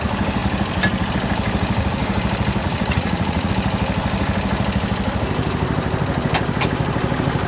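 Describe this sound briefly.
A small engine idling steadily, with a few sharp metal clicks as the snowblower attachment is handled.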